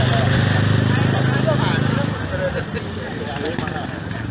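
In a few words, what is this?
vehicle engine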